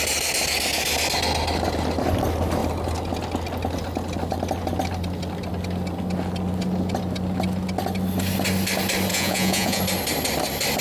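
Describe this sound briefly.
Homemade steam motorcycle's steam engine chuffing in quick, even beats as it is ridden, its boiler at about 15 atmospheres.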